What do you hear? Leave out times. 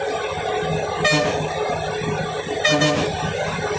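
A bus horn honks over the steady running noise of the bus climbing a ghat road.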